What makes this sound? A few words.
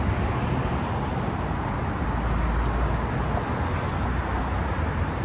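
road traffic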